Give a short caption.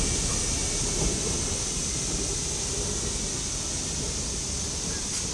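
Steam rack locomotive hissing steadily as it vents steam from its chimney, over a low rumble.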